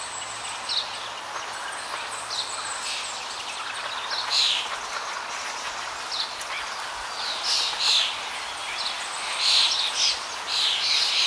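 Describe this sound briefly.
Birds chirping and calling: many short chirps and quick falling whistles over a steady hiss.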